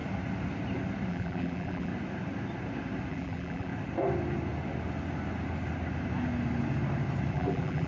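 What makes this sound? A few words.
diesel engine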